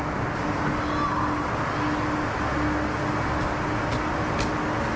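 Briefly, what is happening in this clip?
Ice resurfacer's engine running steadily as the machine drives across the rink, a continuous drone with a hum that fades in and out.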